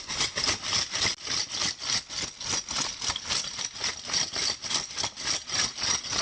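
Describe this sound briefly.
Metal crown bottle caps being shaken together in a steady, rapid rattling and clinking.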